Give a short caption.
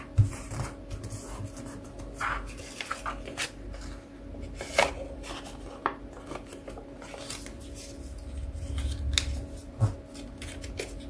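A sheet of origami paper being folded and creased by hand: scattered crinkles, rustles and sharp little clicks of the paper, over a faint steady hum.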